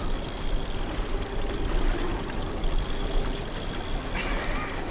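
Wind buffeting the microphone with a heavy low rumble, over the steady running of the boat's outboard engines.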